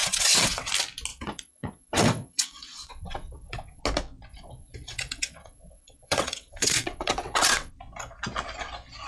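Cardboard box of 2020 Bowman's Best trading cards being handled and opened by hand: irregular clicks and rustles of the flaps, with a few sharp cardboard snaps, the loudest about six and a half seconds in.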